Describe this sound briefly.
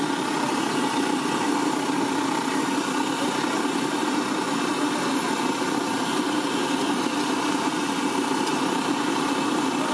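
A steady mechanical hum at a constant pitch, unchanging throughout.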